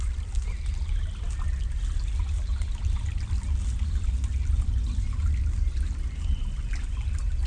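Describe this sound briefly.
Small forest stream trickling and burbling. For the first two-thirds there is a strong low rumble under it with faint chirps; after a sudden change it becomes a brighter, even hiss of running water with small clicks.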